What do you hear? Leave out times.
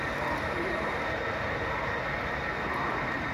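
HO scale model passenger train rolling along the layout track, a steady running noise.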